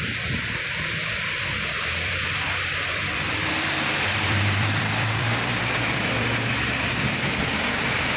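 Vehicles driving through a flooded street: tyres pushing through deep water make a steady rushing splash, and a heavy truck's engine hum grows louder about halfway through as a dump truck ploughs past.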